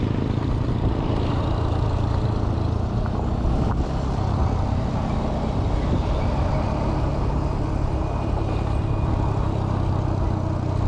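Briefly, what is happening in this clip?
A motor engine running steadily: a continuous low drone with a steady hum under a noisy wash.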